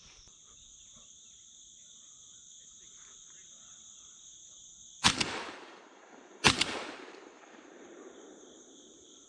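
Shotgun fired twice, about a second and a half apart, each shot a sharp report with a short rolling echo, over a steady high-pitched chorus of insects.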